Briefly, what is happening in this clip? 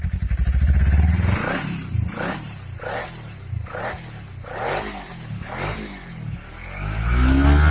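Kawasaki motorcycle's four-stroke engine idling with an even, steady beat.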